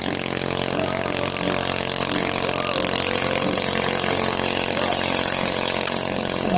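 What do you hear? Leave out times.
Small petrol engine of a racing bangka, fitted with a 28mm UCR carburettor on test, running steadily at speed across the water.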